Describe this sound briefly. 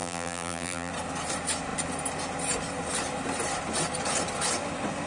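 JCB NXT crawler excavator's diesel engine running steadily, with a constant hum and whine.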